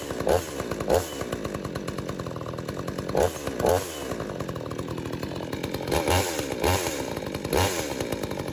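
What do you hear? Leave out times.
Perla Barb 62cc two-stroke chainsaw running on its first run out of the box.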